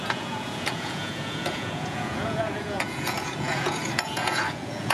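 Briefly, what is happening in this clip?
Katakat being made.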